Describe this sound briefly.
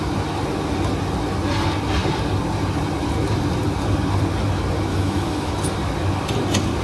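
A steady low mechanical drone throughout.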